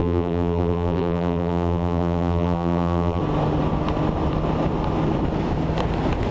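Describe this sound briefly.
Motorcycle engine running at cruising speed, heard under heavy wind noise on the microphone. The engine note holds steady.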